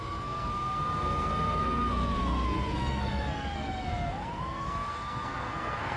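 Police siren wailing over the low rumble of vehicle engines. A single tone rises and holds, slides slowly down, then sweeps back up about four seconds in and holds again.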